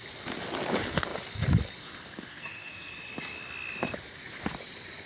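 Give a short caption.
Steady high-pitched chorus of night insects.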